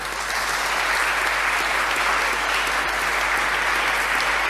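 Audience applauding: many hands clapping, building over the first second and then holding steady.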